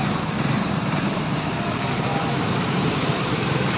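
Hero Splendor+ motorcycle's single-cylinder four-stroke engine idling steadily.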